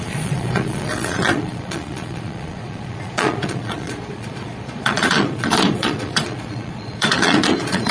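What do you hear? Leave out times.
Rinnai tabletop gas stove being readied and lit: scattered clicks and knocks as the battery is fitted in its front battery box.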